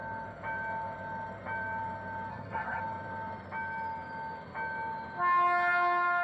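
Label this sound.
train horn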